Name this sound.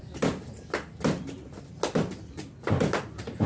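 footsteps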